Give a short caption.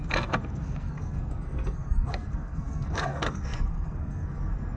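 Pipe wrench working a threaded steel fitting at a gas service regulator: repeated metal clicks and scrapes as the jaws bite and are reset.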